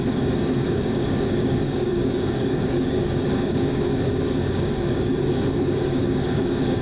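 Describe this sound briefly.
A steady, unchanging mechanical drone with a low hum and a hiss on top, like a fan or motor running.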